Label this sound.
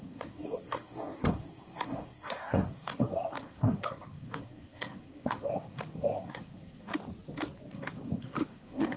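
knocking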